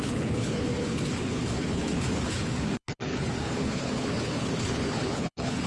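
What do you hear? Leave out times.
Steady rumble of a bus's engine and road noise heard from inside the passenger cabin.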